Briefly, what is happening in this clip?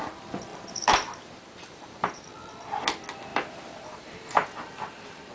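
Irregular light clicks and knocks of a ballpoint pen being batted by a kitten's paws against a wooden desktop.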